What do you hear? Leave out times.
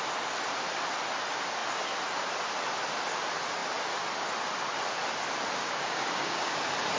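Steady rushing outdoor background noise.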